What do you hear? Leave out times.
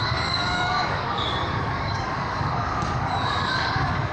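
Volleyball hall ambience echoing in a large hall: irregular thumps of balls being hit and bouncing, a few short high squeaks typical of sneakers on the court floor, and distant voices.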